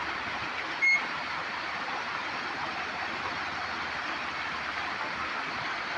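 Muddy Kopili River floodwater rushing fast across a road, a steady noise of churning water. A brief high-pitched tone sounds once, about a second in.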